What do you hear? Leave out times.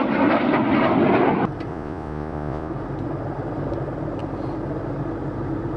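Military jet aircraft flying past, their engine noise swelling and fading.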